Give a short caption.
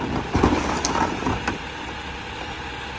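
Freightliner Econic McNeilus rear-loader garbage truck running.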